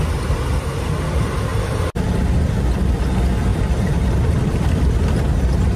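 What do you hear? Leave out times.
Bus engine running and road noise inside a moving bus: a steady low rumble.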